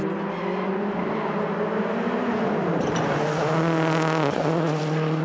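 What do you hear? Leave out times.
Ford Focus RS WRC's turbocharged four-cylinder engine driven hard at racing speed, its note climbing again and again and dropping back with each gear change and lift for a corner.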